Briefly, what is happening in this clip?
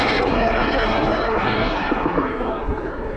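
Aerotech K375 solid rocket motor of a high-power rocket lifting off.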